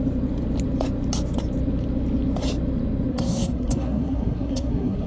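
Hcalory diesel air heater running with a steady hum, while a few short clicks and rustles of handling come over it.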